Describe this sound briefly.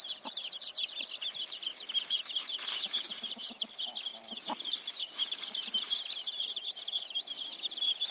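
A hen with her brood of young chicks: a steady chorus of high-pitched chick peeping, with the hen clucking now and then.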